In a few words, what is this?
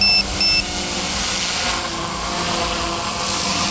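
RC helicopter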